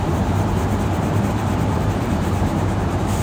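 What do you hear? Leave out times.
Colored pencil scratching in repeated strokes on paper as a picture is colored in, over a steady low hum.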